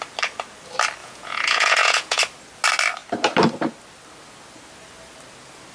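Small craft pieces and tools being handled on a tabletop: a run of clicks and light knocks, with a rustling scrape about one and a half seconds in, then it goes quiet about three and a half seconds in.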